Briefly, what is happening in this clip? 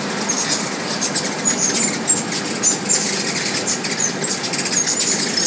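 Ruby-throated hummingbirds calling around the feeders: many short, high chirps scattered throughout, from several birds at once, over a faint steady outdoor hiss.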